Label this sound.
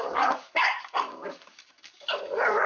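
puppy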